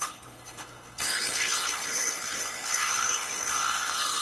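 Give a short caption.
Small tabletop wet tile saw.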